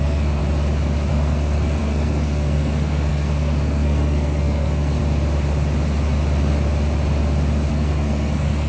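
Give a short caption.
Single-engine propeller airplane's piston engine and propeller running steadily in flight, a loud drone heard from inside the cockpit.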